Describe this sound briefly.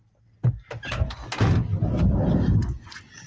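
A sharp click of a car door latch opening.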